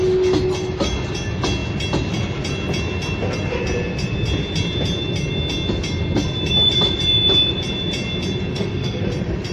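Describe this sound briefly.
Tank cars of a freight train rolling past: a steady rumble of steel wheels on rail with a constant clicking, and now and then a faint high whine.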